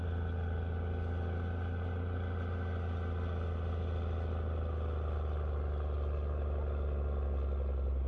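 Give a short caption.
Case IH Magnum 7230 tractor's six-cylinder turbodiesel engine running hard under full load, pulling a heavy sledge, with a steady drone.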